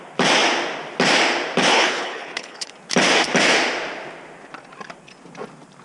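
Five pistol shots from other shooters on the range, each trailing off in a long echo: three in quick succession, then a fast pair about a second and a half later.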